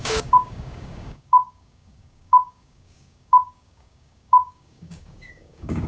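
A brief hiss of TV static, then five short beeps of the same pitch, one a second: the beeps of a film-leader countdown.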